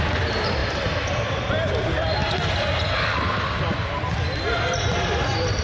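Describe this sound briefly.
Basketballs being dribbled on a hardwood gym floor under the indistinct chatter of many players' voices in a large gym.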